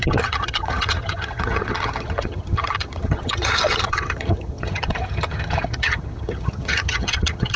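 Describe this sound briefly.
Small screws being turned by hand through white metal bench-leg brackets into a wooden board: a long run of quick, irregular clicks and light scrapes.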